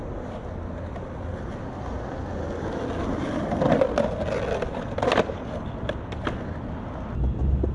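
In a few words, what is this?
skateboard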